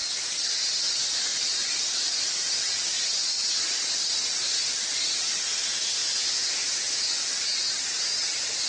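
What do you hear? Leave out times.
Steady, high-pitched insect chorus that keeps up without a break.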